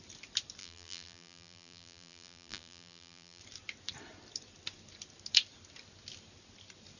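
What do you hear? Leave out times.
Wet, softened clay squelching faintly in the hands as it is squeezed out and folded back on itself, heard as quick irregular wet clicks and smacks. This is dried-out clay being wetted and hand-worked back to a workable state, folded so no air is trapped.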